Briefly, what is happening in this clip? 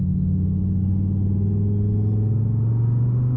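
Dodge Viper's V10 engine running hard at high revs.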